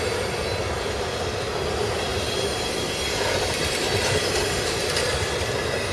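Freight cars rolling past on the rails, a steady rolling noise of steel wheels on track.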